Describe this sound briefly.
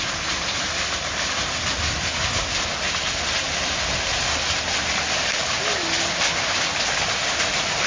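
Steady hiss of splashing water from a small garden fountain, growing slowly louder, with a few faint distant voices.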